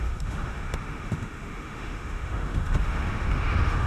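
Wind buffeting an action camera's microphone during a parasail flight: a steady low rush, with a faint click about a second in.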